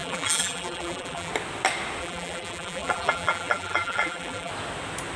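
Metal parts clinking while a piston and connecting rod are fitted into a cylinder bore of a Kubota Z851 diesel block: a few single clinks, then six quick ringing taps, about five a second.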